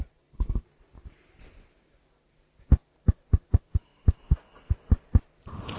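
A run of about eight dull, sharp knocks, roughly three a second, after a few scattered ones. A short rush of noise follows near the end.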